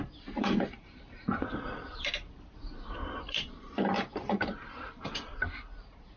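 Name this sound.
circlip pliers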